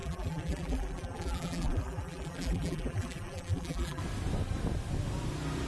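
Steady low rumble and hiss with faint, indistinct voices mixed in.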